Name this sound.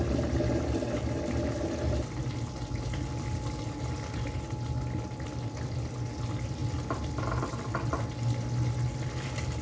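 simmering food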